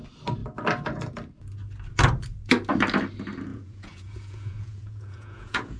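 Hands handling a plastic plug and fittings at a hole in a pickup's bed wall: a run of sharp knocks and clicks in the first three seconds and one more near the end. A steady low hum comes in about two seconds in.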